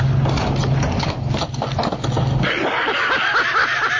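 A vehicle engine runs steadily while it pulls on a rope tied to an ice shanty's door, to tear the locked door open. About two and a half seconds in, the sound changes abruptly to a higher, warbling sound.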